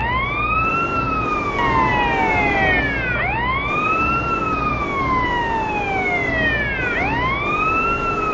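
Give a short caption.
Bosnian police car siren sounding a wail.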